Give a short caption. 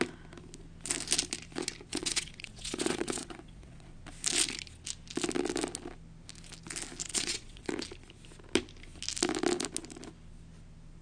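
A handful of small plastic six-sided dice being scooped up and rolled again and again onto a paperback book cover.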